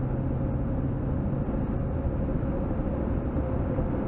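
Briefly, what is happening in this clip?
Steady road and engine noise heard inside a car cruising at highway speed.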